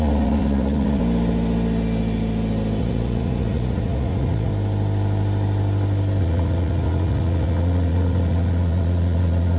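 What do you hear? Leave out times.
A 2017 Toyota Vitz GR Sport "GR" heard at the tailpipe of its factory muffler.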